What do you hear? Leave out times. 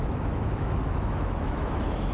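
Steady road traffic from a busy multi-lane road: cars, double-decker buses and trucks passing with engine hum and tyre noise.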